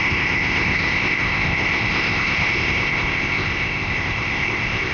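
Steady running noise heard inside the cab of a VIRM double-deck electric intercity train on the move: an even rushing hiss with a high-pitched band, unchanging throughout.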